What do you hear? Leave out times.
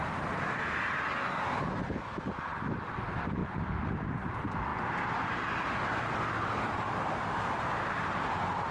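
Twin-engine jet airliners landing one after another: a steady rush of jet engine noise.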